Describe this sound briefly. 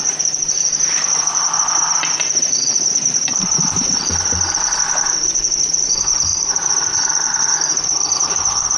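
Crickets chirring in a continuous high-pitched trill.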